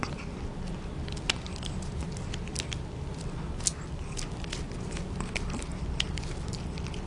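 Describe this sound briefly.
Chihuahua gnawing a long chew stick, its teeth scraping and clicking on it in irregular sharp clicks.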